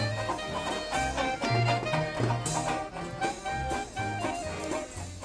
Call for prayer & charleston . Plovdiv
Recorded in motion from inside the mosque, getting out & walking around the central place. There was a band playing & they stopped, waiting the end of the call to restart. Contrast of ambiences & mutual respect...
Plovdiv, Bulgaria, 3 August 2005, 11:18